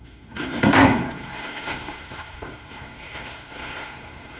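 A single sharp knock about a second in, like a drawer or cupboard shutting or dishes being set down, followed by faint handling and shuffling noises.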